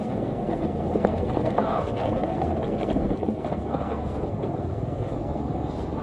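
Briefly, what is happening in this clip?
Steady wind and road noise from a moving bicycle, with scattered clicks and knocks.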